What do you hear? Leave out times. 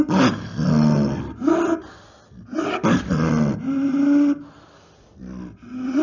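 Snow leopard calling: a string of short, pitched calls.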